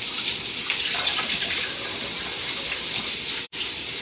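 Kitchen faucet running steadily into the sink as hands are washed under it. The sound drops out for an instant about three and a half seconds in.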